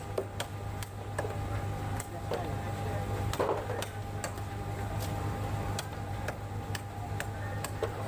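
Ayer catfish being cut on a fixed upright boti blade over a wooden block: irregular sharp clicks and knocks as the blade goes through the fish and pieces are set down on the block and steel trays. A steady low hum runs underneath.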